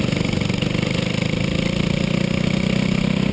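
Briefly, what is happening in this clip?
Onboard sound of a racing go-kart's small engine running hard and steadily at speed, its pitch wavering slightly through the corners.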